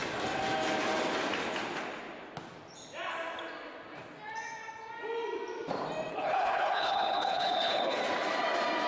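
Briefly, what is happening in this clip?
Volleyball rally in a large gymnasium: a ball bouncing.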